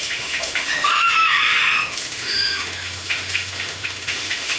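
Rats scrabbling over a wire-mesh cage trap and wooden ladders, a run of small clicks and scratches, with one loud animal call lasting about a second near a second in.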